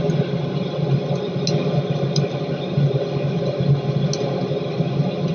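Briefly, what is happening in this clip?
Hands patting and pressing raw minced-meat kebab mixture into patties, a soft, uneven wet squishing over a steady low hum.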